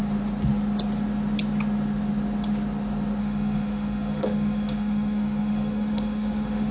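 A handful of faint, sharp computer mouse clicks spaced irregularly, over a steady low hum.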